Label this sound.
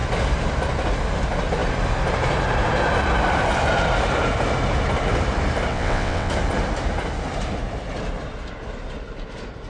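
freight train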